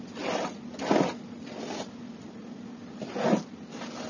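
Risen yeast dough being pulled and torn by hand: a handful of short, soft rasping tears, the clearest about half a second, a second and a quarter, and three and a half seconds in.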